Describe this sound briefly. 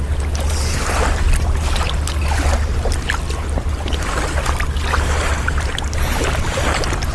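Riverbank ambience: a steady low wind rumble on the microphone with water lapping and scattered small clicks and ticks.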